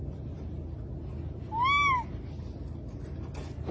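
A cat's single short meow about two seconds in, about half a second long, rising then falling in pitch.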